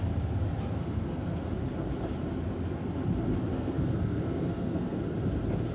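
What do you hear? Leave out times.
Konstal 105Na tram in motion, heard from inside the car: a steady rumble of wheels and running gear on the rails, with faint steady tones over it.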